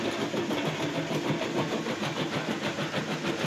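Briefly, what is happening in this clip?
24×16 SMG jaw crusher running and crushing rock: a loud, steady mechanical clatter with a fast, even pulse.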